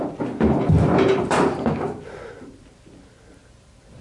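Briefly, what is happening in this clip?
Two spells of irregular knocks, thuds and rustling.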